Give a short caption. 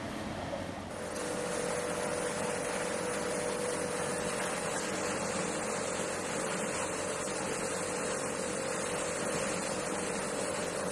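Industrial coating, breading and frying line running: steady machinery noise with a low hum as the mesh belt conveyor carries breaded products.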